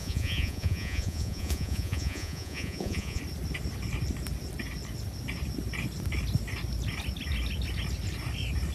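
Open-field ambience: an insect's steady high trill and short, scattered bird chirps over a low, constant rumble of wind on the microphone.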